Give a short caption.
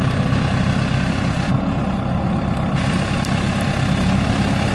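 Deutz-Fahr Agroplus tractor's diesel engine running steadily under load, powering a rear-mounted rotary trench cutter that mills a planting slot through the soil.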